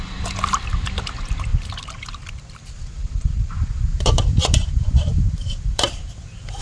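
A knife slicing a tomato held in the hand, with the pieces dropping into a pot of water in small splashes. Scattered sharp clicks come around the middle, the loudest about two-thirds of the way through, over a steady low rumble.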